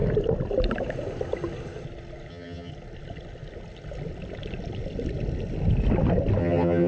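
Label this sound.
scuba bubbles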